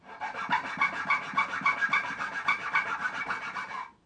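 A small needle file rasps across the top edge of a wooden block, cutting a groove into it. The strokes are quick and back-and-forth, several a second. The filing starts just after the beginning and stops abruptly near the end.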